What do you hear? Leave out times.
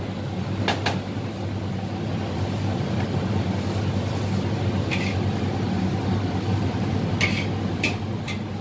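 Kwetiau noodles stir-fried in a wok over a gas flame: sizzling, with a metal spatula scraping and knocking against the wok.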